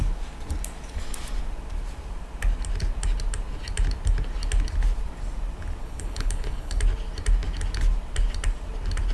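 Light, irregular clicks and taps of a stylus writing numbers on a tablet screen, over a low steady hum.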